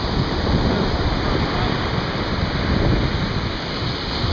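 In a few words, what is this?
wind and surf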